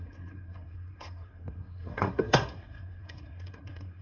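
Small metallic clicks and rubbing as a bobbin case is fitted into the large rotary hook of a New-Tech GC-8752-04 twin-needle industrial sewing machine, the loudest clicks about two and a half seconds in and another sharp click near the end.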